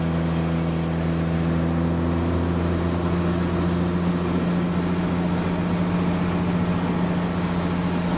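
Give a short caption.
Large sawmill band saw and its drive machinery running steadily, a constant loud hum.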